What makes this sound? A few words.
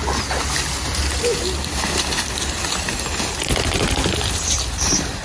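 dog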